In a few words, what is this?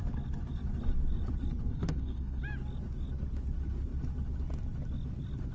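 vehicle engine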